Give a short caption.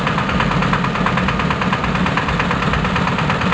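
Rice-husk hammer mill (husk grinder) running steadily, driven by its small stationary engine, as husk feeds down from the hopper.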